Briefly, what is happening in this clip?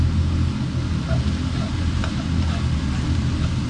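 Minced pork, shiitake mushrooms and onion sizzling in a nonstick wok as they are stirred with wooden chopsticks, with frequent light clicks of the chopsticks against the pan. A steady low hum runs underneath.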